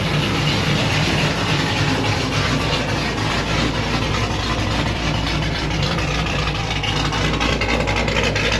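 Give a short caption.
LS-swapped 4.8-litre V8 in a Mustang GT idling steadily through its aftermarket exhaust, running loud, with no clear revs.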